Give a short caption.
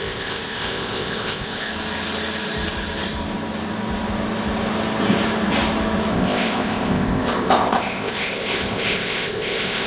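Wire-feed welder arc crackling and hissing steadily while welding steel angle onto a steel plate, in two runs.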